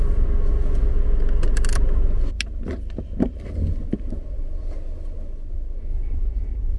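Car engine running, heard from inside the cabin as a steady low rumble, with a few sharp clicks and knocks between about one and a half and four seconds in as the controls are worked.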